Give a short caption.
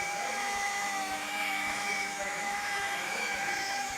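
Flex rotary polisher running steadily at its lowest speed, a motor whine that wavers slightly in pitch as the pad spreads polishing paste over the car's paint.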